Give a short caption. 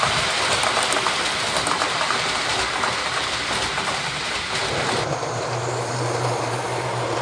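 Model passenger train rolling along the layout track: a steady rushing rattle of wheels on rail.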